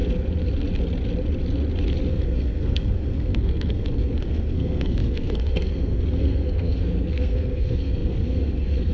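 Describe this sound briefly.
Steady deep rumble of wind on the microphone while cycling.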